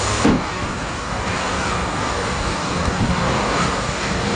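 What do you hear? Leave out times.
The 2014 Haima M3's 1.5-litre inline-four idling steadily, heard from outside the car.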